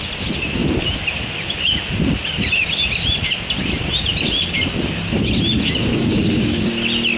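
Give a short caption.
Ospreys giving short, high chirping calls, many times over, against outdoor background noise.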